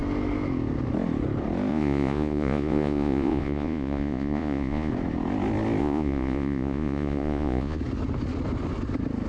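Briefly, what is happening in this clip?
Yamaha YZ450FX's single-cylinder four-stroke engine running under constantly changing throttle as the dirt bike is ridden, its pitch rising and falling.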